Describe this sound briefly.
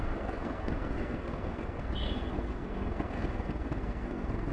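Yamaha RX 135's single-cylinder two-stroke engine pulling hard.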